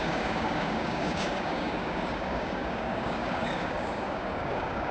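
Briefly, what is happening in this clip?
Two Colas Rail Class 37 diesel locomotives, 37175 and 37421, with English Electric V12 engines, passing with a test train, engines running and wheels on the rails.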